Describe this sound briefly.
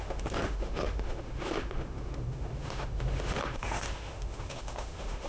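Soft freezer frost being bitten and chewed close to the microphone: a dense, continuous run of crisp crunches and crackles.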